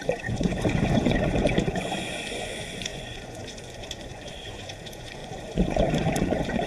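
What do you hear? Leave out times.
Scuba diver's regulator breathing, recorded underwater.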